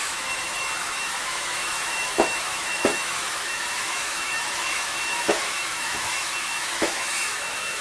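Dreame V10 cordless stick vacuum switched on in turbo (maximum) mode: the motor spins up at once and settles into a steady high whine as it cleans artificial turf. A few short sharp knocks sound over it.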